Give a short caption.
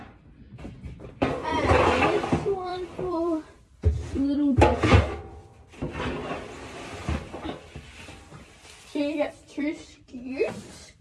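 Indistinct talking, with a few knocks and clunks of feed containers and their lids being handled.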